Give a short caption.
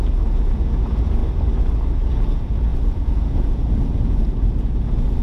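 Car engine and road noise heard from inside the moving car: a steady low rumble.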